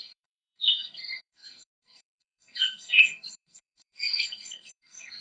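Budgerigar chirping: high-pitched chirps in about five short bursts, the loudest a little past the middle.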